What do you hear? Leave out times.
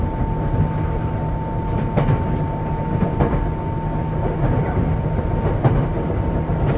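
Inside a JR East 211 series 3000-subseries electric train car on the move: a steady rumble of the running gear with irregular clicks of the wheels over rail joints.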